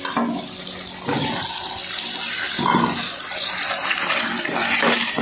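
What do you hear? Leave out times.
Chopped tomatoes sizzling in hot oil with fried onion and ginger-garlic paste in a steel karahi.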